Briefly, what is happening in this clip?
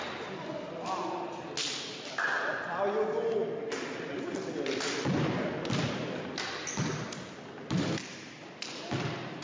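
Players' voices and chatter on a gym basketball court, with rubber sneaker soles squeaking on the hardwood floor and many sharp slaps and thuds.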